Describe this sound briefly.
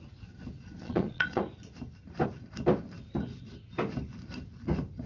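Stone pestle pounding and grinding dry spice seeds in a stone mortar.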